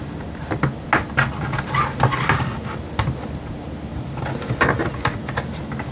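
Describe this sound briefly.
Irregular sharp plastic clicks and short scrapes as a plastic pry tool works round the edge of a laptop's base panel, snapping its retaining clips free.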